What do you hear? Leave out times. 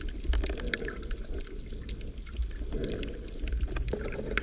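Muffled water sloshing and gurgling around a camera held underwater while snorkeling.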